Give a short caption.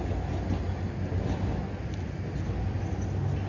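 Caterpillar 993K wheel loader's diesel engine running under load, its pitch rising and falling as it pushes marble blocks with a block-handling fork.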